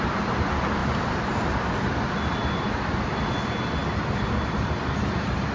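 Steady city traffic noise: a continuous din of vehicles on the streets below, with a faint high tone that comes and goes from about two and a half seconds in.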